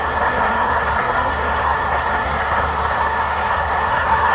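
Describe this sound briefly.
Vehicle engine running on the move, with wind and road noise.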